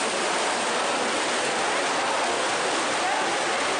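Swimmers splashing in the backstroke leg of a medley relay, a continuous rush of churning water. Spectators' shouts and cheers rise and fall over it, echoing in the indoor pool hall.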